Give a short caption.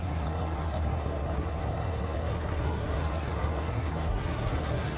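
S200 diesel locomotive hauling a container train, its engine a steady low drone, sounding its horn.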